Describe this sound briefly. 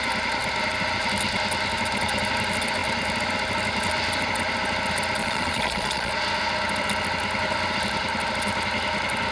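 Motorcycle engine running steadily at cruising speed, heard from a camera mounted on the bike. It holds an even drone of several constant pitches throughout.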